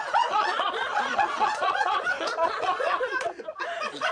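A small group of people laughing hard together, many voices overlapping in loud laughs and chuckles.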